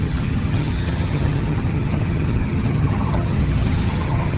Frogs sound
Binaural recordings
Sony PCM D100+ Soundman OKM II
Taipei City, Taiwan